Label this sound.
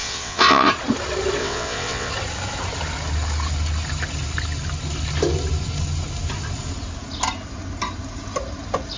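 frying pan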